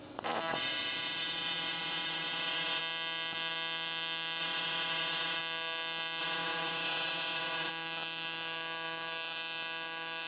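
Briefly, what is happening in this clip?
AC TIG welding arc on aluminium.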